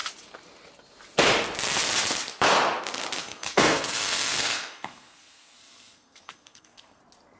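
Consumer firework from a supermarket selection box going off: three loud bursts of hiss and crackle about a second apart, each starting sharply and dying away, with scattered small cracks before and after.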